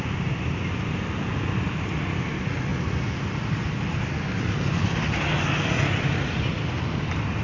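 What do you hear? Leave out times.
Indonesian railway level-crossing alarm sounding through its loudspeaker.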